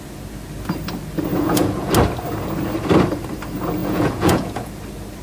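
Drum of an LG TurboWash front-loading washing machine turning in its swing wash motion: wet laundry and water sloshing, with three louder thuds as the load drops. It starts about half a second in and stops about four and a half seconds in.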